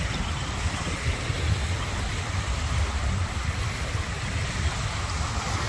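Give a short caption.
Small waves breaking and washing up a sandy bay shore in a steady hiss, over a low, fluctuating rumble.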